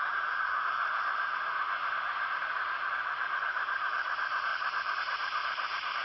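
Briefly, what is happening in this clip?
Sound-equipped N-scale PRR T1 duplex steam locomotive models running, their small on-board speakers playing a steady, high-pitched steam chuffing hiss.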